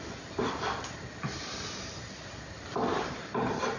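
Knife cutting a tuna steak into small chunks on a cutting board: four soft knocks as the blade meets the board, the last two, near the end, the loudest.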